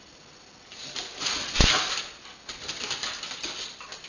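Deutscher Jagdterrier at play: bursts of rapid scrabbling and clicking, with one sharp knock about one and a half seconds in.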